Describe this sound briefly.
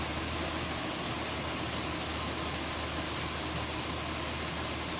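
John Deere 4400 combine's engine running steadily.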